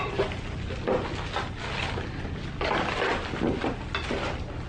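Plastic packaging crinkling and rustling as an item is unwrapped by hand, with a few sharp clatters, the loudest right at the start.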